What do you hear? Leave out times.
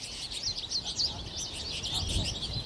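A large flock of American goldfinches twittering and chattering without pause, many high calls overlapping, with a few low rumbles now and then.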